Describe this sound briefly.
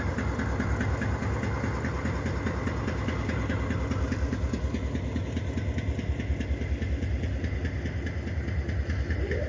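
Diesel locomotive engines running close by with a steady heavy throb, plus two short sharp clicks early on.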